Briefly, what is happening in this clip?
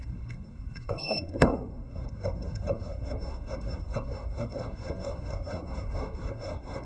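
Refrigerant hose fittings and probes being handled on an air-conditioner condenser's service valves: scattered clicks, knocks and rubbing over a low rumble.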